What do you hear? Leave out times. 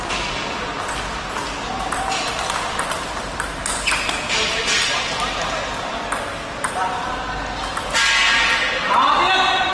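Table tennis balls being hit back and forth in doubles rallies: a run of sharp clicks as the ball strikes the paddles and bounces on the table, pausing between points.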